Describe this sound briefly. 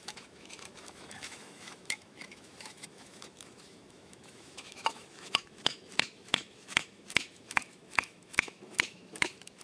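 Batoning firewood: a knife driven into a piece of wood by blows on its spine from a wooden baton.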